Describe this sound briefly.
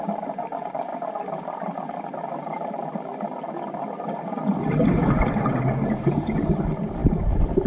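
Scuba regulator breathing picked up underwater: a short hiss on each inhale and a low bubbling rumble on each exhale, about four breaths with a long pause between the third and fourth. A steady hum runs underneath.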